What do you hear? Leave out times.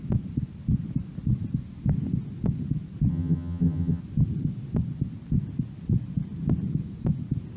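A woman's amplified heartbeat after a workout: steady, low beats repeating evenly, with faint sharp clicks here and there.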